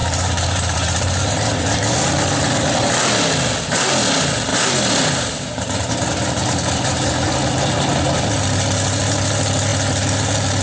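Drag-racing pickup truck engines idling loudly at the starting line. Their note slides up and down in pitch for a few seconds near the middle, then settles back into a steady idle.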